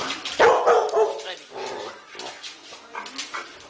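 Two West Highland white terriers barking in a play tussle over a toy, the loudest barks about a second in, then shorter, quieter yaps.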